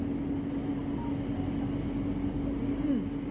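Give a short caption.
Cabin noise of a moving LRT Jabodebek light-rail train on its elevated track: a steady running rumble with an even droning tone over it, and faint passenger voices in the car.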